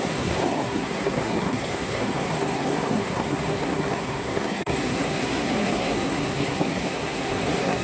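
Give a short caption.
Steady running of an aircraft turbine engine: a dense, even rush with a thin high whine held above it.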